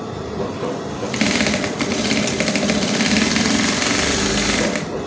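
Industrial single-needle sewing machine stitching a zipper into a dress at speed: a rapid, even rattle that starts about one and a half seconds in and stops shortly before the end.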